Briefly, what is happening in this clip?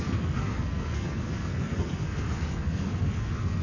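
Double-stack intermodal freight train's well cars rolling past, a steady low noise of steel wheels on rail and car clatter.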